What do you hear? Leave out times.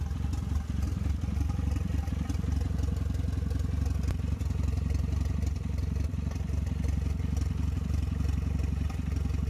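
Renault F4RT 2.0-litre turbo four-cylinder, swapped into a Twingo GT, idling steadily with no exhaust fitted, warming up for the first time. The engine is not yet mapped and runs on the Twingo GT's ECU.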